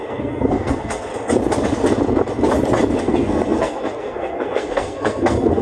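Moving passenger train coach running over the rails: a steady rumble with irregular sharp clicks as the wheels pass over rail joints.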